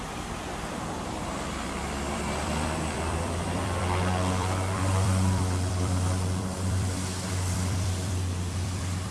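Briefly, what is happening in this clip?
Cessna 208 Caravan's PT6A turboprop engine and propeller running as the aircraft taxis away, a steady low drone with a thin high turbine whine.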